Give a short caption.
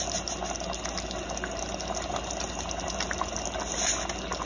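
Chicken stew in thin coconut milk boiling in a stainless steel pot, a steady bubbling.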